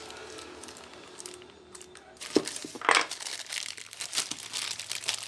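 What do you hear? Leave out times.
Thin clear plastic bag crinkling as it is pulled and torn open by hand.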